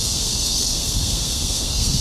Dayuan Dist., Taoyuan City - Next to the MRT
Near the airport, traffic sound, Cicada cry, MRT train passes, The plane took off
Zoom H2n MS+XY
Taoyuan City, Taiwan, 26 July 2017